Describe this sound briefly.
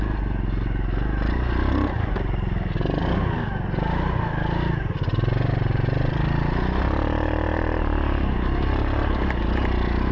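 A 125cc four-stroke single-cylinder pit bike engine running while the bike is ridden along a dirt trail, its pitch rising and falling as the throttle is opened and closed.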